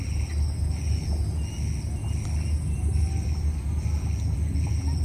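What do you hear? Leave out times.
Outdoor ambience: a steady low rumble.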